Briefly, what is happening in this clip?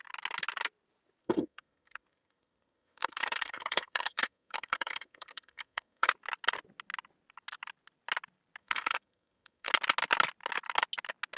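Typing on a computer keyboard.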